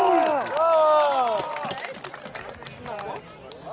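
A man's voice shouting long, drawn-out calls of "nie" in the first half, over outdoor crowd chatter. Sharp knocks run throughout, consistent with weapons striking shields in a sparring bout.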